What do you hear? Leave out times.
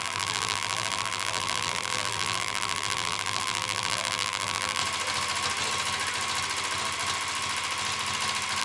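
Domestic sewing machine stitching continuously at high speed during free-motion quilting, with a steady whine.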